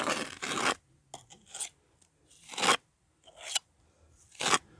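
Mason's trowel scraping and pressing mortar into the joint against a timber post, in a series of short scraping strokes about one a second.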